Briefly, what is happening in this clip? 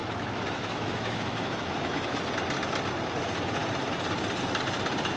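A column of M-84 main battle tanks driving past on a city road.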